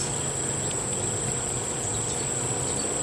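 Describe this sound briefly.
Steady high-pitched trilling of an insect chorus, unchanging throughout, with a low hum and a few faint ticks beneath it.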